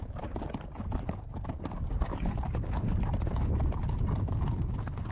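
A horse's hooves clopping and shuffling on rocky ground, with a steady low rumble underneath.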